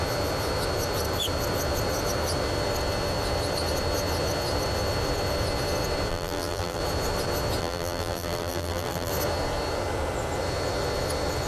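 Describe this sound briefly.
Electric nail drill (e-file) running at a steady speed with a thin high whine, its bit grinding gel polish off a fingernail, with scratchy grinding coming and going as the bit touches the nail.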